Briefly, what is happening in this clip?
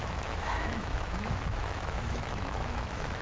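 Steady rain falling, with a few faint scattered drip ticks.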